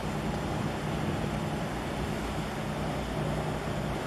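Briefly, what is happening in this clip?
Steady low hum of a large container ship passing close by, over an even rush of wind and water.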